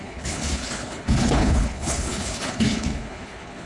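Several knocks and thuds from things being handled. The loudest and deepest comes about a second and a quarter in, a smaller one near three seconds.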